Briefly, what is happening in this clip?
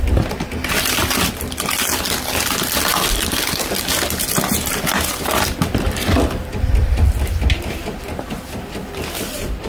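Inkjet printer printing a sublimation transfer fed from the rear tray.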